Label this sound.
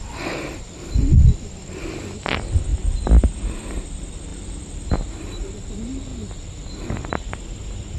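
footsteps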